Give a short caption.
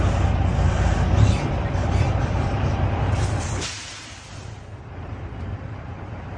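Semi-truck diesel engine running steadily during a tug test of the fifth-wheel coupling, with only the tractor brake released.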